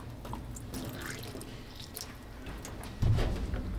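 Water poured from a plastic squeeze bottle splashing onto a small steel plate, rinsing off the vinegar it soaked in. A low thump about three seconds in.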